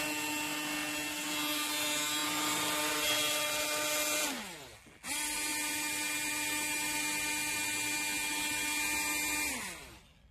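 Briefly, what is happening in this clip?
Oscillating multi-tool running with a steady buzz, pressed against the mould of wet castable refractory so its vibration brings air bubbles out of the mix.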